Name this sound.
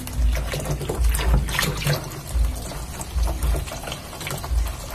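running water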